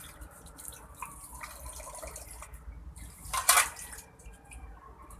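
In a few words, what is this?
rooster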